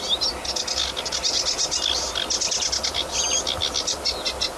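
Birds singing: fast, high trills and chirps that overlap one another, with a short swooping whistle near the end.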